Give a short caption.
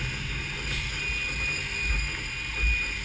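An L-29 Delfin's Motorlet M-701 turbojet heard from inside the cockpit on landing: a steady jet whine over a low rumble, with a couple of low bumps.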